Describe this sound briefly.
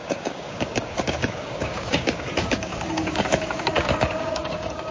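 Miniature ridable railway train rolling past close by, its wheels clicking and clattering over the rail joints.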